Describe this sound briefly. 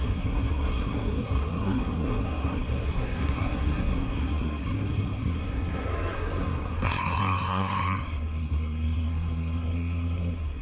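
Sport motorcycle engine pulling hard through the gears, its note climbing and dropping back at each shift.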